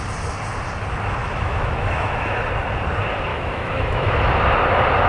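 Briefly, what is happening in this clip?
Twilight Express sleeper train, hauled by a pair of DD51 diesel locomotives, running past at a distance.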